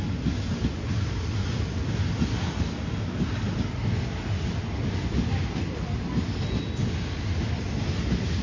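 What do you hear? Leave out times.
ICF passenger coaches of an express rolling past along the platform, a steady low rumble of wheels on rail.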